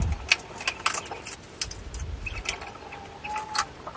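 Floor being mopped with a flat mop and plastic bucket: scattered light clicks and knocks, with a low thump at the start and a brief faint squeak about three seconds in.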